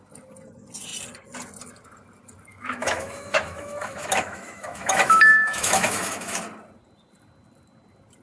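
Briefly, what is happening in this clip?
Scattered clicks and knocks of a heavy battery power connector and its cable being handled at an electric forklift's battery compartment while the battery is being connected.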